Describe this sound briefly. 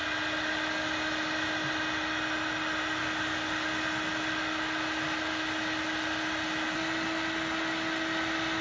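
Heat gun blowing hot air onto heat-shrink tubing, its fan motor running with a steady hum.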